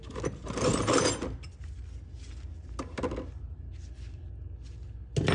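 Metal hand tools clinking and rattling as they are picked up and set down on a wooden workbench, with the loudest clatter near the end.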